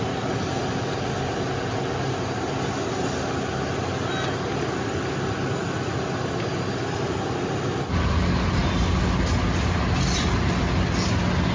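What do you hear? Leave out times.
Steady street noise with traffic.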